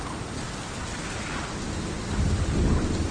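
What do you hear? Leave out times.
City street ambience in a heavy snowstorm: a steady rushing noise with low rumbling surges that swell and fade.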